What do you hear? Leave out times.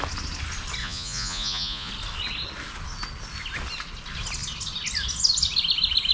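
Wild songbirds chirping and trilling.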